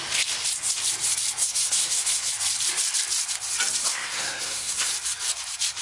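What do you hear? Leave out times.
Coarse green abrasive pad scrubbed rapidly back and forth over a wet steel truck bumper with Diet Coke, a quick run of scratchy rubbing strokes as it scours off surface rust and grime.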